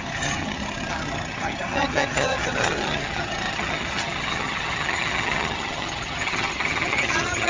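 Diesel farm tractor engine running steadily as the tractor drives along, with faint men's voices in the background and a louder voice right at the end.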